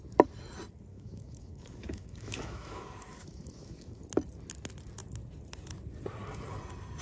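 Knife slicing raw chicken breast on a wooden cutting board: the blade knocks sharply on the board about half a second in and again about four seconds in, with softer scraping strokes between.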